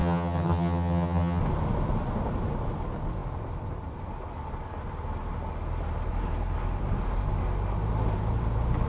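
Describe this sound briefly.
Jeep engine running under a steady low drone, with tyre and road rumble, picked up from a camera mounted on the hood.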